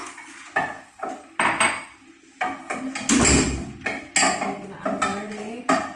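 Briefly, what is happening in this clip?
Spoon stirring and knocking against a cooking pot on the stove.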